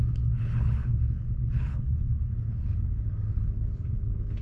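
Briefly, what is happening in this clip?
A steady low rumble, with a few short scrapes and clicks from a fork in a bowl and chewing as food is eaten.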